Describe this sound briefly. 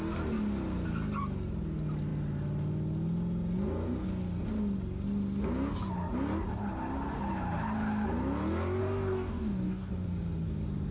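LS-swapped V8 in a Mazda Miata NB, heard from inside the cabin, revving up and down again and again while drifting, with tyres skidding.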